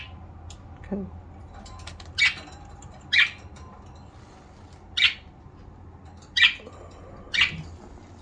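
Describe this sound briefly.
Budgerigar chirping.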